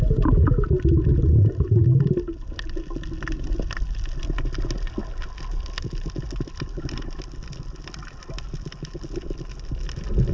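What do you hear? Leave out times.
Underwater sound on a tropical coral reef at night: dense, steady crackling of snapping shrimp over a low rumble of moving water.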